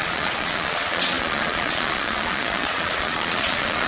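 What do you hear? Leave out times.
Heavy rain falling steadily.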